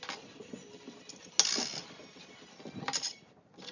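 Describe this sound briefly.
Plastic clear files and acrylic keychain merchandise being handled on a table: several sharp clicks.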